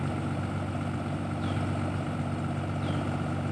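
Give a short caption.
XGMA XG822EL excavator's Shanghai diesel engine idling steadily, its low drone unchanging.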